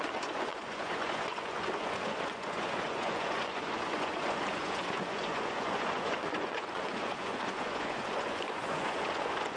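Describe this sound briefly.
Plates of thin, newly formed lake ice breaking and stacking against the shore as wind and small waves push the floe in: a loud, continuous crackling and clinking made of countless small cracks and tinkles.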